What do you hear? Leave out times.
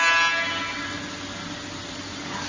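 5-axis CNC router spindle running and cutting solid wood: a steady whine of stacked tones over a rough cutting noise.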